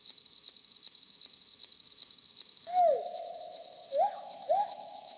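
A faint, steady, high insect-like chirring with faint regular ticks fades in as an added soundtrack. From about three seconds in, several low tones swoop down in pitch and then hold.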